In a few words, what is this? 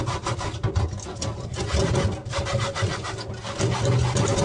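running water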